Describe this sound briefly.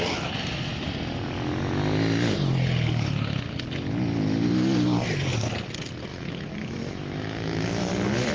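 Enduro motorcycles racing past one after another, engine pitch rising and falling as each rider accelerates and backs off, with several loud passes through the stretch.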